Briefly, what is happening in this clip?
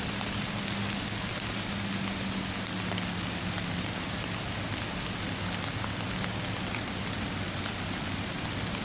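Steady rain pattering, a constant hiss full of tiny drop ticks. A low hum comes and goes underneath it over roughly the first two-thirds.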